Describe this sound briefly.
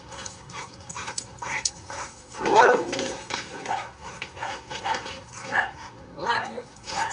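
A dog whimpering and yipping in short, excited calls while it tugs at a fishing line.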